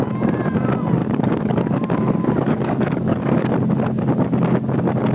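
Motorboat engine running steadily under way while towing a wakeboarder, with wind buffeting the microphone and water rushing in the wake.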